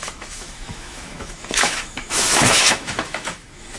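Sheets of paper being leafed through and shuffled on a desk: light paper handling, with a short rustle and then a longer, louder one around the middle.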